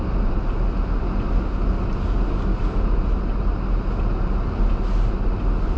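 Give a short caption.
A car driving on a snowy road: a steady low rumble of road and engine noise with tyre noise.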